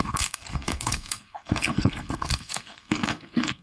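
Shell of a whole cooked lobster being cut with kitchen shears and cracked apart: an irregular run of sharp snips, crunches and cracks, several a second.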